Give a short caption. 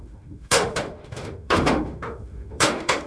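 Manual hand-squeezed hole punch snapping through the sheet-steel flange of a car quarter panel, punching plug-weld holes.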